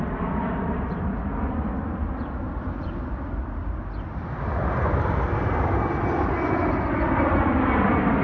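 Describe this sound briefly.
Jet airliner engines on takeoff climb.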